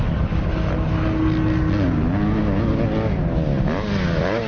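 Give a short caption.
Motocross bike engines revving hard and falling off again and again, the pitch sweeping up and down with each throttle change and gear shift, with brief drops in loudness now and then.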